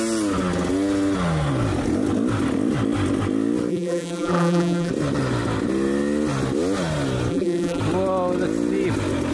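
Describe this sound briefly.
KTM 300 XC TPI two-stroke dirt bike engine revving up and dropping back again and again while riding over sand.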